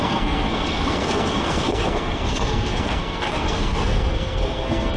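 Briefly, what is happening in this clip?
DB Regio Talent 2 electric multiple units running through the station, their wheels clicking and clattering over the points and rail joints.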